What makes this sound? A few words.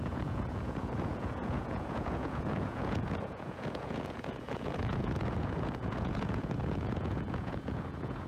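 motorcycle engine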